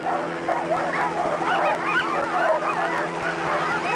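A pack of sled dogs yelping and barking, many voices overlapping in a continuous clamour, the typical noise of a dog team eager to run at a race start. A steady low hum runs underneath.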